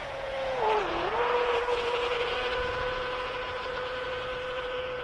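WL Toys WL915 RC speedboat's brushless motor whining at full speed over a steady hiss. Its pitch dips briefly about half a second in, then holds level.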